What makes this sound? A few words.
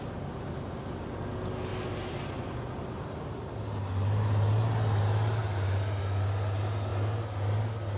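truck engine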